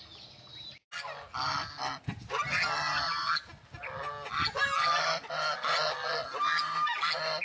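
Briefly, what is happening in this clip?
A flock of domestic geese honking, with many overlapping calls.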